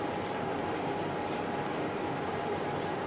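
Wooden tongue depressor scraping and spreading liquid counter enamel across a copper piece, in light repeated strokes over a steady background hiss with a faint steady hum.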